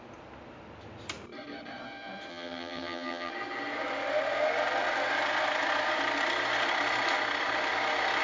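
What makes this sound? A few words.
metal lathe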